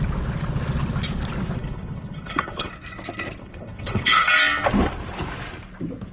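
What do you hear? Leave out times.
Small aluminium boat's Yamaha outboard motor running steadily at low speed.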